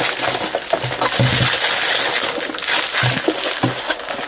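Cardboard product box and its paper wrapping rustling and crinkling as they are handled and opened, with a few soft knocks.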